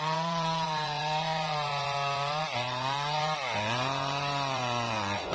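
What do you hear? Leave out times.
Stihl chainsaw running at full throttle, cutting through a thick trembesi log.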